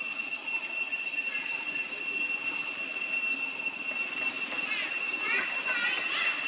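Forest ambience with a steady, high insect drone and a short rising chirp repeating a little more than once a second. About five seconds in, a brief run of high squeaky calls rises over it.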